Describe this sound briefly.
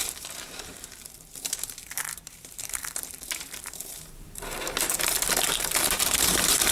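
Dry soap shavings and curls crunching and crackling as they are squeezed and crushed in the fists.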